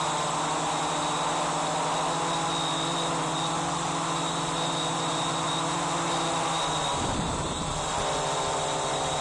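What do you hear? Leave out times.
Walkera Voyager 3 quadcopter's electric motors and propellers whining steadily, heard from the aircraft itself.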